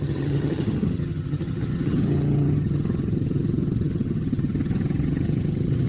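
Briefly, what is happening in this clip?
Kawasaki KLX300R single-cylinder four-stroke dirt bike engine running steadily at low trail speed, close to the microphone.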